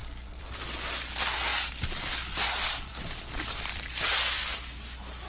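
Foil trading-card pack wrappers crumpled and crinkled by hand, in repeated rustling bursts, the loudest about four seconds in.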